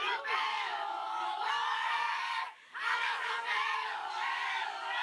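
A group of young women footballers shouting and cheering together, many voices at once. The noise breaks off for a moment a little past halfway, then starts up again.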